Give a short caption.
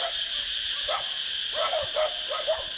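Many cicadas buzzing together in a dense, steady, high-pitched chorus.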